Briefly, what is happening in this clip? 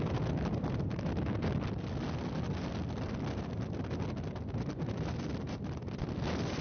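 Strong wind buffeting the microphone on a cruise boat, a steady rushing noise with no pauses.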